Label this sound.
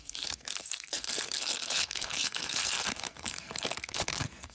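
card pack wrapper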